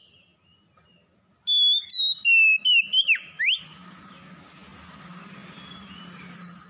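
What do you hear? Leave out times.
Male Oriental magpie-robin singing.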